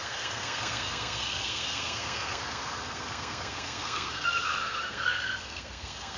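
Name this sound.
engine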